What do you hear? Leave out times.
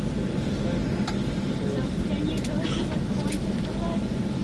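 Steady cabin drone of an airliner in flight.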